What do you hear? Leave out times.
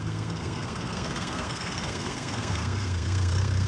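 Jeepney's diesel engine running as it drives through town traffic, heard from inside the cabin as a steady low hum.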